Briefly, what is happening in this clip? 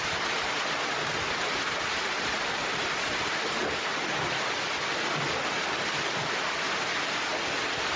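Small waterfall pouring into a rock pool: a loud, steady rush of falling water.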